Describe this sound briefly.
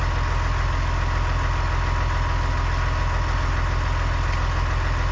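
Massey Ferguson tractor's diesel engine idling steadily, a deep even hum.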